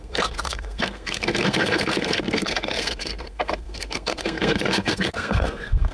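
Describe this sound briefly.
Open-ended wrench clicking and scraping on the nuts of the bolts that clamp a plywood table to a drill press's metal table, in quick, irregular strokes as the nuts are tightened.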